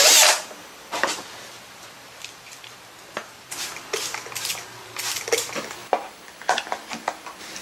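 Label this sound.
drill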